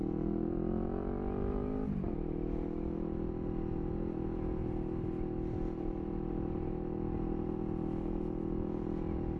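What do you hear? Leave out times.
2021 Yamaha YZF-R3's parallel-twin engine through an Akrapovic full exhaust, heard from the rider's seat.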